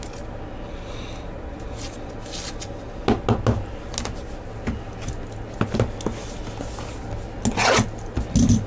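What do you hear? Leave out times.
Foil trading-card pack wrapper being torn open and crinkled by hand, with scattered sharp clicks and taps from cards and hard plastic top loaders being handled.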